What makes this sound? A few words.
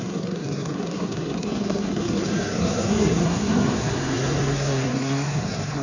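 road traffic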